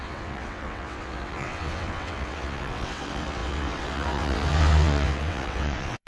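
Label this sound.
traffic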